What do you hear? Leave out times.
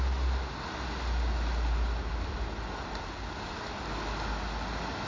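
Wind buffeting the microphone.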